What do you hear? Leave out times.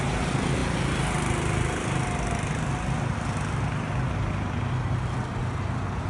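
Small petrol engines of track go-karts running steadily.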